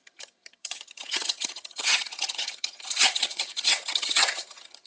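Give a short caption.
Pokémon booster pack's foil wrapper being torn open and crinkled by hand.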